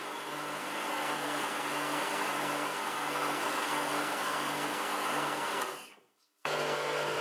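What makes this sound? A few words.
power tool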